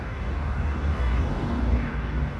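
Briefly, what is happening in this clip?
City street traffic with a steady low rumble.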